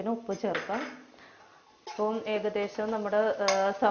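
A woman speaking, with a short pause about half a second in, over a faint sizzle of onions frying in ghee in a pressure cooker.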